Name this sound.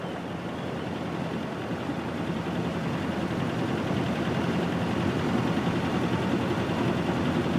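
water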